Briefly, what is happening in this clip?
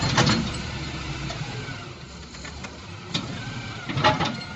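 Daewoo Solar 130W wheeled excavator working.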